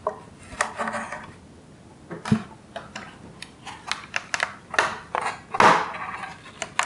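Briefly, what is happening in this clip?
Wooden chess set being handled.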